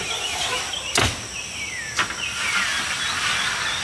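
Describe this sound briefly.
RV roll-out awning arms being lowered.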